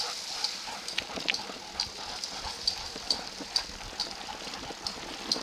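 A bicycle rolling fast along a dirt trail, towed by two running Chinook dogs in harness, with a light, sharp tick repeating about twice a second over a steady rolling noise.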